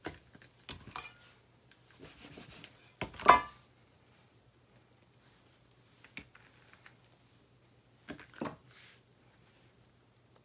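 Hands rounding pieces of bread dough on a silicone baking mat: soft rubbing and light taps as the dough balls are shaped and set down. There is a sharper knock about three seconds in, and a couple more near the end. A low steady hum runs underneath.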